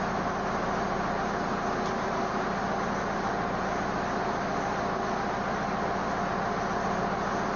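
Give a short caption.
Zetor 7245 tractor's four-cylinder diesel engine idling steadily.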